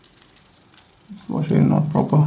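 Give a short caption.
Small steel parts clicking as an M8 washer and nut are handled and fitted onto the threaded hobbed bolt of a plastic 3D-printer extruder.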